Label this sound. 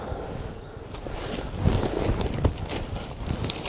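footsteps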